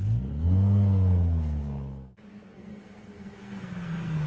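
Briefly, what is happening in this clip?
Peugeot 106 rally cars' four-cylinder engines, heard one after the other with abrupt cuts between. The first revs up and falls away in a quick arc as it passes.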